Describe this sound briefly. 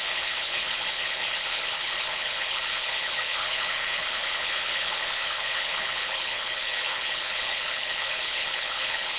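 Angle grinder running at a steady speed with a constant whine, its flap disc grinding the rough, flaky outer layer off a cattle horn with a continuous rasping hiss.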